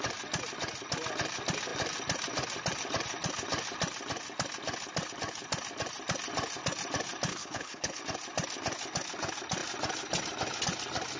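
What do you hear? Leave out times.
Vintage BEST stationary kerosene engine (Japanese single-cylinder farm engine) running steadily with a regular, even firing beat.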